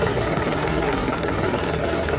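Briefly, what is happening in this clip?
John Deere 5310 tractor's three-cylinder diesel engine running steadily as the tractor moves off.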